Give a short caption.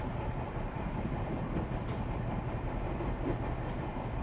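Fujikyu 6000-series electric train (a converted JR 205 series) running, heard from inside the passenger car: a steady rumble of wheels and motors on the rails.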